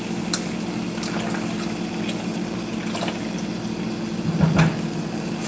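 Pot of pasta water boiling on a gas stove, a steady bubbling over a low hum, with faint utensil clicks and a soft thud about four and a half seconds in.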